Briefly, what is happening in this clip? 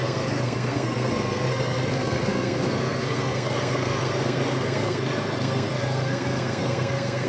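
ATV engines running at a steady cruising speed while riding over sand, a continuous even drone with a low hum.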